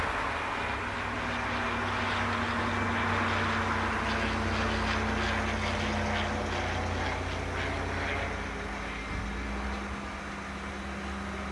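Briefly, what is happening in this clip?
Diesel tractor engines running steadily as a tipping trailer pulls away from a maize silage clamp and tractors work the pile.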